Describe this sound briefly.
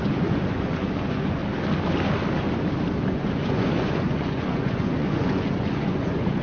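A boat under way at sea: a steady engine drone mixed with the rush of water along the hull, and wind buffeting the microphone.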